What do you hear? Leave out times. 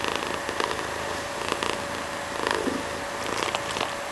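Domestic cat purring close up.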